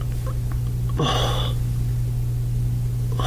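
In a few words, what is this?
breathing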